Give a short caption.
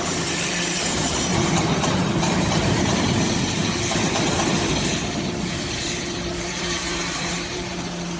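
Hydraulic briquetting press for aluminium scrap chips running: a steady low hydraulic-pump hum under loud, continuous mechanical noise that changes character several times as the machine works.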